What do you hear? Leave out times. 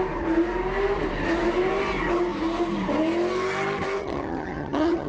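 Ford Mustang doing donuts.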